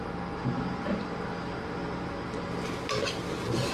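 Prawn masala sizzling steadily in an uncovered pressure cooker as the water released by the prawns nearly cooks off. A metal spoon scrapes and clicks against the pot near the end as stirring begins.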